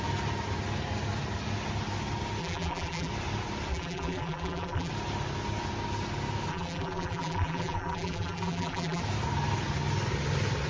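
Two electric air compressors, a Kobalt and a Campbell Hausfeld 5 HP, running together on one contactor and filling a shared tank, with a steady pulsing hum and a constant whine. Near the end a sharp hiss of air joins in as the compressors are switched off at the pressure switch.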